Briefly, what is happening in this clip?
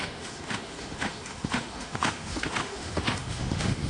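Hoofbeats of a ridden reining horse, a steady run of clip-clop strikes.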